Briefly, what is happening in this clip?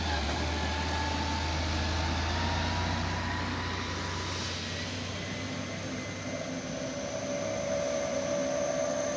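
Heavy diesel engine of a motor grader running as it drives past close by.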